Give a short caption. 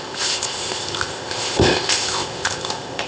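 Close-up biting and chewing of crispy fried chicken wings.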